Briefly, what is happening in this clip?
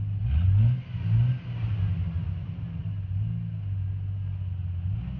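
Jeep Wrangler engine running low and steady while rock crawling over boulders.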